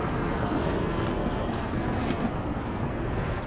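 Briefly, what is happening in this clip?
Runs of sharp metallic clicks from hand tools working the steel mounting bracket on a tower.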